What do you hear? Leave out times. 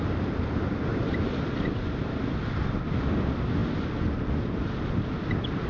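Wind rushing over the microphone of a camera riding on a motorcycle, with the motorcycle's engine running steadily underneath, on a rough gravel track. Occasional small ticks sound through the noise.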